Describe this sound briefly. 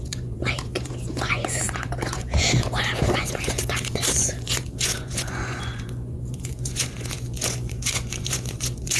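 Slime being squished and poked by hand, giving many small sharp crackles and clicks.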